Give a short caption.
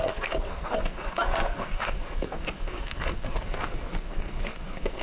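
Close-miked wet chewing of a large mouthful of grilled pork belly, grilling cheese and scallop.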